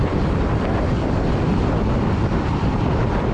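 Motorcycle riding along at speed: a steady rush of wind across the microphone, with the engine and road noise running beneath it.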